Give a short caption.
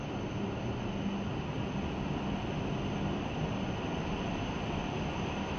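W7 series Shinkansen train standing at the platform with its onboard equipment humming steadily.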